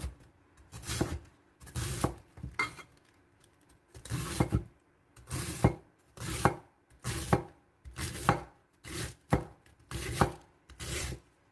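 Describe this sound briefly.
Wide-bladed kitchen knife slicing cabbage thinly on a wooden cutting board.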